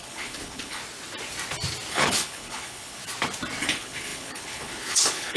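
A few faint clicks and soft knocks, scattered over several seconds, from hands adjusting the small metal tripod and equatorial mount of a TAL-65 telescope.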